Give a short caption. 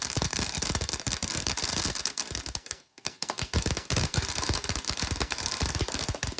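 Ground firework fountain spraying sparks: a loud continuous hiss packed with crackling.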